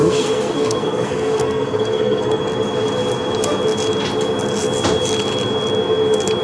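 Steady room hum with a thin high whine, and scattered light rustles and clicks of hands handling a patient's wristband and papers.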